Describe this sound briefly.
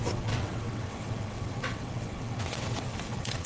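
A cat eating dry treats off a corrugated cardboard scratcher: scattered small crunches and clicks.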